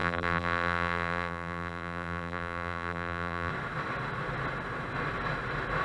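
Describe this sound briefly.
Motorcycle on the move: steady wind rush mixed with engine noise.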